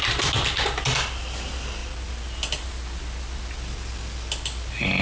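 Computer keyboard typing, a quick run of keystrokes that stops about a second in, then a few separate mouse clicks. Near the end a steady hum-like pitched tone comes in.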